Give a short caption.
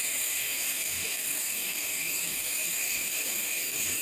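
ARC MT009 Boost rear hub freewheeling as the wheel spins, its six pawls running over a 114-tooth ratchet ring to make a steady, fine, high buzz like a bee. It is not very loud.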